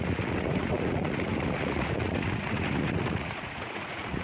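Steady rush of fast-flowing floodwater with rain falling. Wind buffets the microphone heavily and eases about three and a half seconds in.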